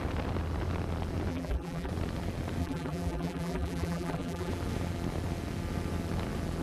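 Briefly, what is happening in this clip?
Multirotor drone's electric motors and propellers running with a steady hum, heard through the onboard camera's microphone, with wind noise on the microphone.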